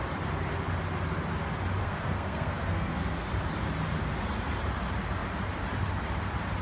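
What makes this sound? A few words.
motorcycle engine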